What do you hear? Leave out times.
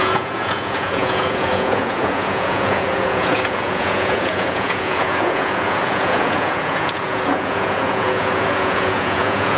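Kiesel KMC 600 demolition carrier working its hydraulic crusher on concrete.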